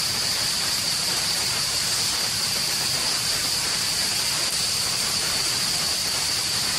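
Steady outdoor ambience: a continuous high-pitched insect drone over an even background hiss, unchanging throughout.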